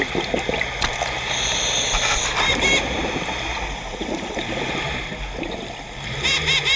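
Underwater sound through a dive camera's housing: a scuba diver's regulator breathing, with exhaled bubbles rushing and gurgling out. A short run of quick high chirps comes near the end.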